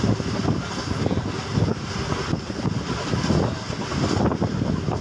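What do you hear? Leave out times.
Running noise of a passenger train at speed, heard from inside a carriage by the window: wheels rumbling and knocking on the rails, with wind rushing past the microphone.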